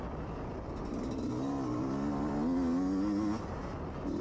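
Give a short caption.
Yamaha YZ125X two-stroke dirt bike engine revving up and dropping back again and again as the rider accelerates, shifts and rolls off between sections of the course.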